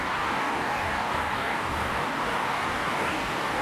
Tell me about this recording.
Soundwalk from one museum (HdG) to the other museum beneath (Staatsgalerie) and back.